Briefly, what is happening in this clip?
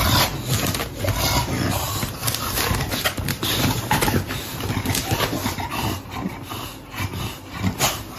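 American Bully dog breathing heavily and snuffling at close range, with scattered clicks and rustles as it moves about.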